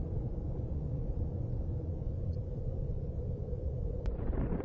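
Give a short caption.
Nuclear explosion rumble.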